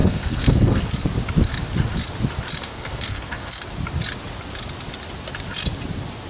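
Hand socket ratchet clicking as a bolt is run in, about two clicks a second, with a quicker run of clicks about four and a half seconds in.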